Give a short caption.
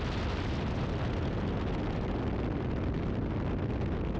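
Strong wind buffeting the camera microphone.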